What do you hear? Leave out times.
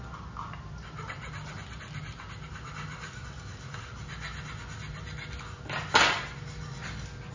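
Metal hand file scraping lightly at the plastic edges of the drilled-out microphone hole in a Baofeng UV-5R radio case, a faint scratching.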